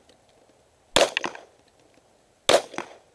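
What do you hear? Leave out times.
A shot timer beeps.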